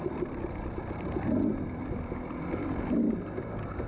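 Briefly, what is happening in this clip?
Off-road dirt bike engine revving in repeated short bursts as the throttle is opened and closed, with a few sharp knocks in between.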